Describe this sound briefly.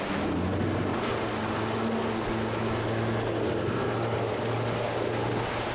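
Outboard boat engines running through rough inlet chop, with a steady drone over the rush of breaking waves and spray and some wind on the microphone.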